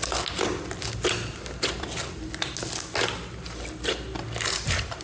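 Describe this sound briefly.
Clay-mixed slime studded with foam beads being kneaded and stretched by hand.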